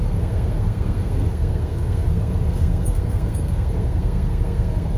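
Steady low rumble of road and wind noise inside a car driving at highway speed in strong wind.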